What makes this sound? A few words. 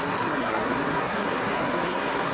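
vehicle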